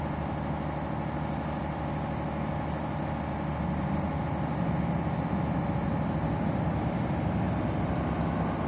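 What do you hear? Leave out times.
MAN diesel railcar pulling away from a station, its diesel engine running under load.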